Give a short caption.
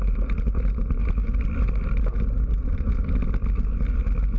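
Steady low rumble of a mountain bike being ridden over a rough dirt and gravel trail, picked up by a camera riding on the bike or rider.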